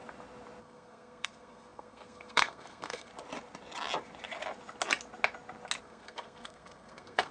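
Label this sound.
battery case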